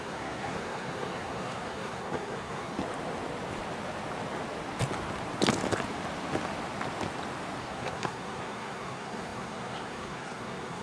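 Steady rushing of a nearby creek or river, with a few scattered sharp snaps and clicks on top, the loudest cluster about five and a half seconds in.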